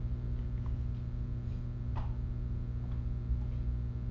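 A few faint, scattered clicks, the clearest a little past two seconds in, from a laptop being clicked to change from a slide to a worksheet file, over a steady electrical mains hum.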